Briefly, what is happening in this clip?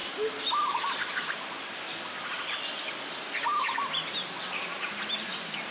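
Birds calling in the open.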